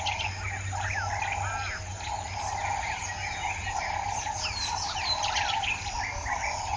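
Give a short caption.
Outdoor wild ambience: small birds chirping and trilling over a steady, pulsing background chorus.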